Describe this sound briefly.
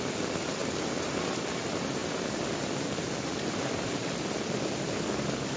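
Heavy rain falling steadily.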